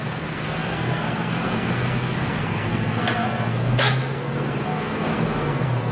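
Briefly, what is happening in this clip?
Reading & Northern 2102, a 4-8-4 steam locomotive, working toward the listener from a distance, with people talking nearby for the first two thirds.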